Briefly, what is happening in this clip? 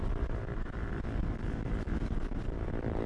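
Yamaha NMAX 155 scooter's single-cylinder engine under way, its pitch climbing steadily and falling back several times as the rider accelerates and eases off, over a constant low rumble of wind and road noise.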